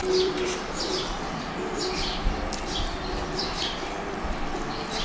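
A dove cooing over and over in short low notes, with small birds chirping quickly.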